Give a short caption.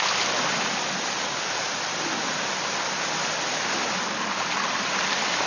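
Water from a tiered stone fountain falling steadily from the rim of its upper basin and splashing into the pool below.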